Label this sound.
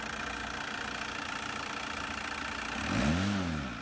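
diesel engine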